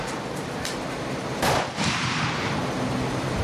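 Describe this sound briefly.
Four rifle shots.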